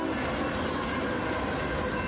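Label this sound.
freight train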